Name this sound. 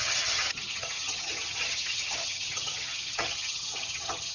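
sizzling oil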